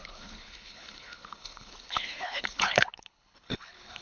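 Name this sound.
splash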